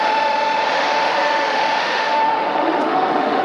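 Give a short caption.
Robotic polishing machine running its polishing wheel against a metal chair frame: a steady machine whine over a hissing grind.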